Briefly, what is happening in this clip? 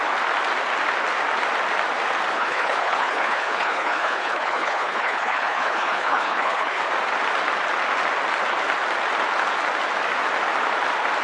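Audience applause in three stretches.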